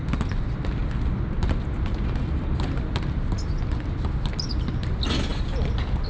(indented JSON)
{
  "title": "臺北科技大學, Taipei City - Basketball court",
  "date": "2015-06-18 18:06:00",
  "description": "Basketball court\nBinaural recordings\nSony PCM D100 + Soundman OKM II",
  "latitude": "25.04",
  "longitude": "121.54",
  "altitude": "16",
  "timezone": "Asia/Taipei"
}